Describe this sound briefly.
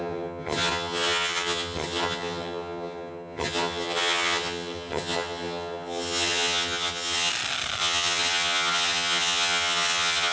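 Fireworks going off.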